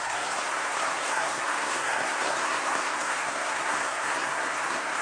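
Congregation applauding steadily, many hands clapping at once.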